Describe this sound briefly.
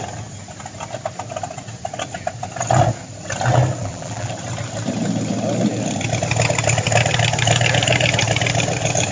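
Classic cars' engines running and revving as they move past, the sound changing abruptly a few times.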